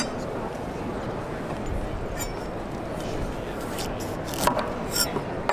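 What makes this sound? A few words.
kitchen knife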